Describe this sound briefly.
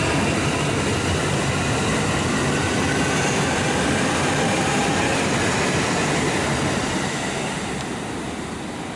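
JR Central 315 series electric train pulling away.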